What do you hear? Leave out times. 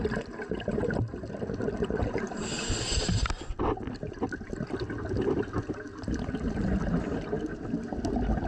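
A scuba diver breathing through a regulator underwater.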